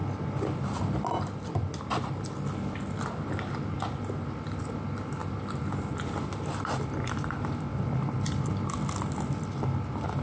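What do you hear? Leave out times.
Close-up chewing and biting of breaded fried chicken and rice, with sharp crunchy clicks at intervals.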